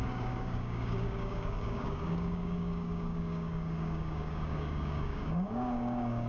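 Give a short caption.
Car engine heard from inside a moving car.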